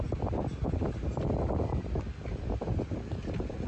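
Wind buffeting the microphone of a hand-held camera carried while walking, a constant low rumble broken by frequent irregular rustles and knocks from handling.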